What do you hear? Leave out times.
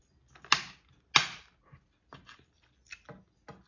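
Spoon and fork clinking and scraping on a ceramic plate at irregular intervals, with chewing of a mouthful of rice and egg in between.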